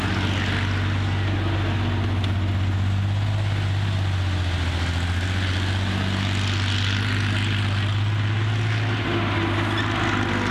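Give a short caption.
Large vehicle engine running steadily at low revs, a deep even drone.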